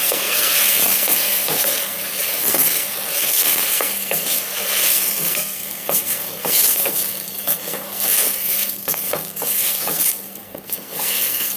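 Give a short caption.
Chopped tomatoes and vegetables sizzling in oil in a stainless steel stewing pan, stirred with a wooden spoon that scrapes and knocks against the pan.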